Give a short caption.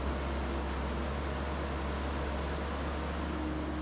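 CAT 312 hydraulic excavator's diesel engine running steadily under working load as the machine swings and digs.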